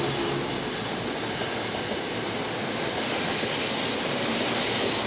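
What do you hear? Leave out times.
Ex-Tokyo Metro 6000-series electric commuter train pulling away from a platform.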